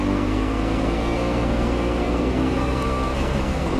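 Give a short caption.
Yamaha WR450F dirt bike's single-cylinder four-stroke engine running under way.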